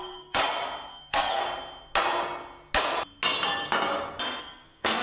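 A hammer striking a steel drift about eight times, roughly one blow a second, each blow ringing sharply and dying away. The blows are driving seized, rusted hinge pins out of the engine deck of a Type 69-II tank.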